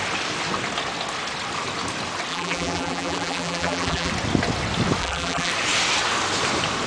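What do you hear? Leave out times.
Steady hiss of heavy rain during a thunderstorm.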